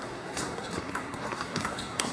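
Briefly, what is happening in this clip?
Table tennis rally.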